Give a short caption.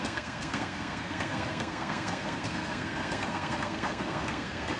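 ET2M electric multiple unit passing.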